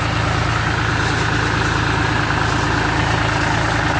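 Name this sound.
tractor engine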